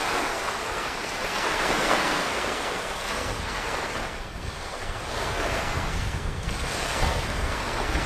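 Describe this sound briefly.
Wind gusting across the microphone, with water washing against the shore.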